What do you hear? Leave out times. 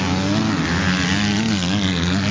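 Several motocross motorcycle engines revving together in a loud, continuous din, their pitches rising and falling unevenly.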